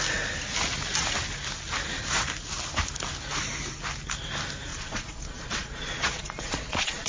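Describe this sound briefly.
Footsteps of a person walking along a dirt woodland path strewn with leaves, in a steady soft rhythm.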